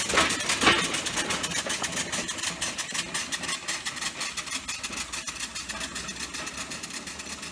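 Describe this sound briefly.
Compressed-air engine on a homemade test vehicle running under air.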